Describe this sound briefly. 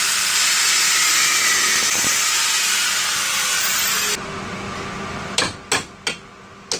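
Angle grinder running and cutting into the metal of a winch brake spindle.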